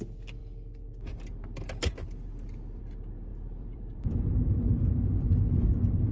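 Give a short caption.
Car engine idling, heard from inside the cabin, with a few short clicks of a seatbelt being pulled across and buckled.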